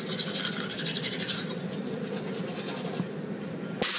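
Toothbrush scrubbing teeth with charcoal toothpaste: a faint, rapid scratching that stops a little after three seconds in. Near the end a loud, steady hiss cuts in suddenly.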